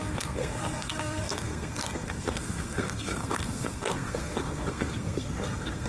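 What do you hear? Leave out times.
Close-up eating sounds: biting and chewing crunchy fried mouse meat and raw cucumber and lettuce, sharp crunches coming at irregular intervals throughout. A faint, steady, high insect drone sits underneath.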